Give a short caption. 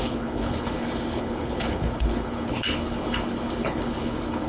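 Wooden rolling pin rolling out stiff biscuit dough on a countertop: scattered light knocks and taps of the pin and hands on the board, with a soft rubbing, over a steady low hum.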